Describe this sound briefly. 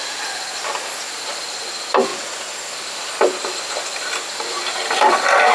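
Bamboo poles knocking and clacking as they are handled, irregularly.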